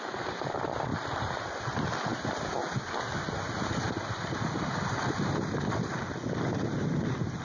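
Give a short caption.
Skis sliding and scraping over snow in a steady rough hiss with small crackles, with wind rushing over the microphone.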